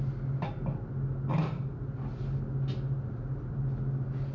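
Four short knocks of metal parts as a mixer impeller is set into the bottom of a stainless steel tank, the loudest about one and a half seconds in, over a steady low hum.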